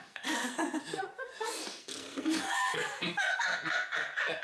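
A woman laughing hard in quick repeated bursts.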